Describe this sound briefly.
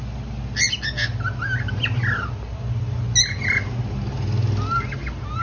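Cockatiel calling in short bouts.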